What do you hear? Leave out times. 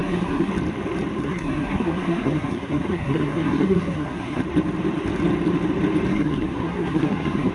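Steady, loud rumble of a vehicle on the move, with no sudden events.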